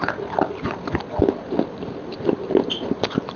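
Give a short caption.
Close-miked biting and chewing of dry baked clay pieces: irregular sharp crunches and crackles throughout.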